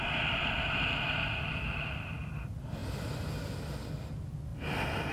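A man's slow, deep yoga breathing, faint and close to the microphone: one long breath lasting nearly three seconds, a quieter, hissier breath after it, then another long breath starting about four and a half seconds in.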